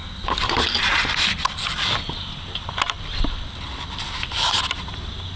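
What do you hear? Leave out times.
Kukri chopping into a boot on a wooden log block.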